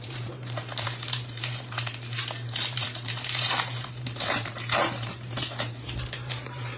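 Foil wrapper of a 2024 Bowman Baseball hobby pack crinkling and tearing as it is opened by hand: a run of crackles, loudest about three and a half to five seconds in.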